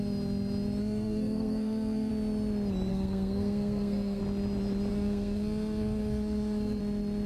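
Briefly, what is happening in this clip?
Quadcopter's brushless motors and propellers heard from on board the aircraft: a steady multi-tone drone with a thin high whine above it. The pitch dips briefly several times as the throttle eases and picks up again.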